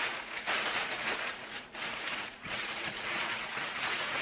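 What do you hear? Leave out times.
Packaging bags rustling and crinkling as items are pulled out of a shipping package and it is emptied.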